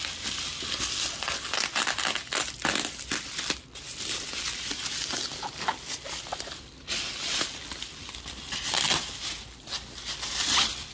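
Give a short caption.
Plastic bubble wrap being pulled open and unwrapped by hand: irregular crinkling and rustling with sharp crackles.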